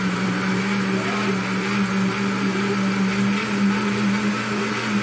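Oster 15-speed, 1,400-watt blender running a jug of juice at high speed, a steady motor hum with a whooshing hiss. Its pitch climbs slightly as the speed knob is turned up toward maximum, at the top of the range where it gets noisy and vibrates a lot.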